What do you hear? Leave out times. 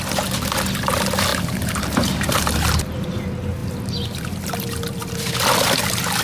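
Soaked sand-cement clumps squeezed and crumbled by hand in a plastic tub of water: gritty crumbling, with pieces and grit splashing and trickling into the water. It comes in bouts with short lulls.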